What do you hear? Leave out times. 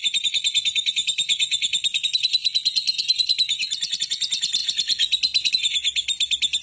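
Lovebird ngekek.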